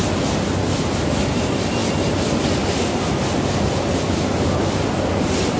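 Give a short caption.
A duster rubbing across a chalkboard in repeated back-and-forth strokes, wiping chalk writing off the board.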